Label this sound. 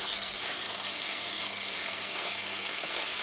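welding arc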